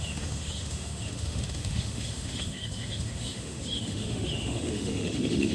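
Small birds chirping in quick, repeated short notes, over a steady low rumble that grows louder near the end.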